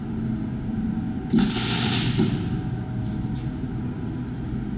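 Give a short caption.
Electric arc welding on thick steel plate: three short bursts of crackling arc.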